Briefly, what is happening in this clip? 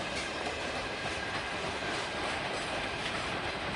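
Loaded freight wagons rolling past: a steady wheel-on-rail rumble with clatter from the wheels, and thin high-pitched wheel squeal coming and going.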